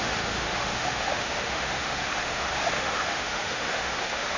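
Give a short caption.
Water rushing and swirling steadily down a large whirlpool vortex.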